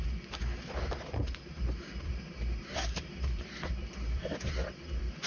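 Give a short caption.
Plastic spreader scraping and tapping as Bondo body filler is mixed on a board and worked into a crack in a vinyl dash pad: irregular scrapes and clicks.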